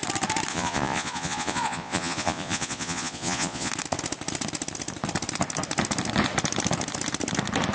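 Paintball markers firing in rapid, continuous volleys, many shots a second, with no pause. Voices shout faintly over it.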